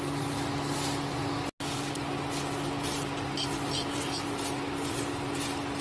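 A spatula stirring and scraping dry flattened-rice (poha) flakes in a nonstick kadai, a light dry rustle, over a steady low hum. The sound cuts out for an instant about two seconds in.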